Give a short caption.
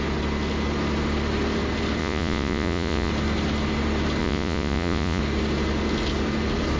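Interior running noise of a Leyland Olympian double-decker bus, its Cummins LT10 diesel engine and ZF Ecomat automatic gearbox heard from inside the passenger saloon.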